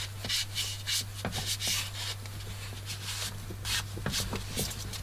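Handling noise as heat-shrink tubing is slid over a crimped joint in heavy battery cable: a run of rustles, rubs and small scrapes, over a steady low hum.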